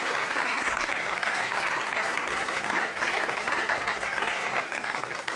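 Audience applauding, dense and steady, dying down near the end.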